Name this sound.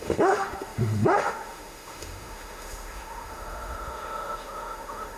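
animal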